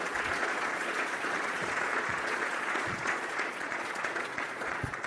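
Audience of a few dozen people applauding steadily in a function room at the end of a talk, a dense patter of hand claps.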